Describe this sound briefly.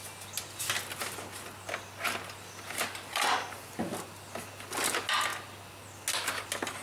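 Scattered clicks, knocks and light rattles of plastic dashboard trim panels being handled and pried loose in a 2008 Mitsubishi Lancer.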